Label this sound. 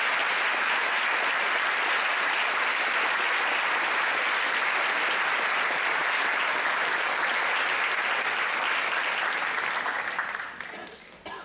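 applause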